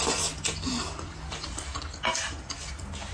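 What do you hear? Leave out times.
Close-miked eating sounds: chewing and wet mouth noises, with scattered sharp clicks of utensils against a dish, over a low steady hum.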